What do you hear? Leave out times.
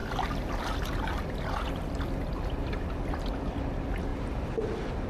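Water trickling and sloshing in a wooden slack tub as a freshly oil-quenched steel chisel is swirled in it with tongs to rinse off the quench oil.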